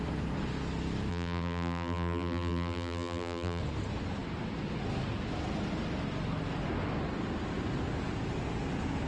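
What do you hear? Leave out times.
Go-kart engine running hard from the driver's seat, its pitch rising and falling as the kart accelerates down the straights and slows for the corners.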